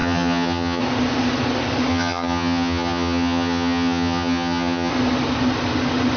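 A steady mechanical hum over a low hiss, with a brief metallic clink about two seconds in as the ladle knocks against the stainless steel cooking pot.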